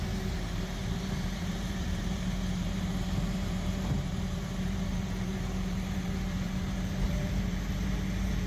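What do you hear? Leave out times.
A motor vehicle's engine running steadily at an even pitch, with a constant hiss of road and wind noise behind it.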